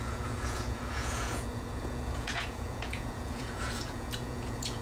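Eating rice and innards out of a steamed crab's top shell: a short slurp near the start, then a few light clicks and scrapes of a wooden spoon and chopsticks against the shell, over a steady low hum.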